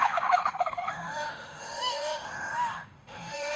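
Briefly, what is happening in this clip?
Farmyard poultry calling again and again.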